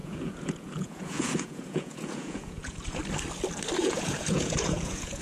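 A hooked mullet splashing and thrashing as it is landed, with scattered clicks and knocks from the line and tackle being handled, more of them in the second half.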